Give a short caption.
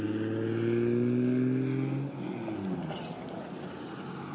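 Straight-piped, single-turbo Toyota 2JZ inline-six in a Lexus IS300 driving away: a loud, steady exhaust drone that sags slightly in pitch.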